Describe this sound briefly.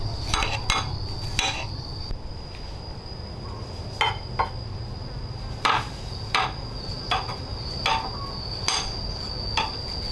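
A steady high-pitched insect drone, with scattered sharp clinks and knocks of handled utensils or dishes coming irregularly throughout.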